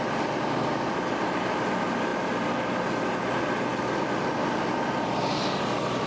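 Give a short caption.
Ultralight aircraft's engine and propeller running steadily in cruise, heard as a loud, even drone inside the cockpit.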